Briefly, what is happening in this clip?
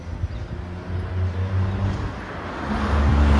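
A car driving past.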